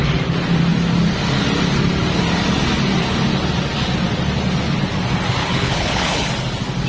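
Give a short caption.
Honda Vario scooter's single-cylinder engine idling steadily, with a constant rush of noise over the microphone.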